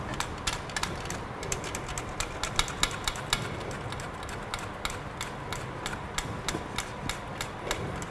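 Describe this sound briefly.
Raw fennel being shaved thinly on a stainless steel mandoline.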